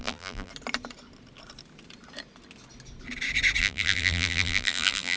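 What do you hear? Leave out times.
Hand frame saw cutting through a wooden board with brisk, steady back-and-forth strokes of rasping teeth.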